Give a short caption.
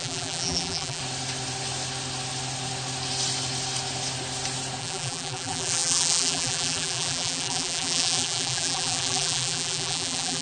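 New York strip steaks sizzling in a hot grill pan.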